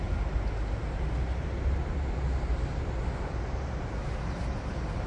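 Steady low rumble and hiss of outdoor urban background noise, with no distinct events.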